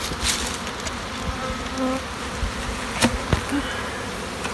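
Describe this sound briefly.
Honeybees freshly released from a package buzzing in a steady hum around an open hive, with scattered knocks and clunks from the wooden package box and tin feeder cans being handled.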